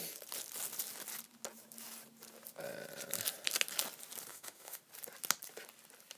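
Plastic shrink-wrap being torn and peeled off a Blu-ray steelbook case, crinkling and crackling irregularly as it is pulled and crumpled in the hand.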